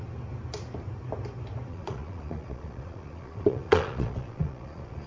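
Small puppy scuffling and pawing at a clear plastic floor mat: scattered faint clicks and taps, with a brief louder clatter about three and a half seconds in, over a steady low hum.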